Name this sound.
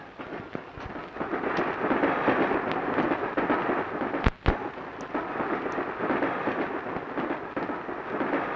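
train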